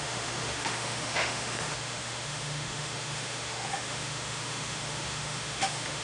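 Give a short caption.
Japchae of glass noodles and vegetables sizzling as it is stir-fried in a frying pan, with a wooden spatula knocking and scraping against the pan now and then.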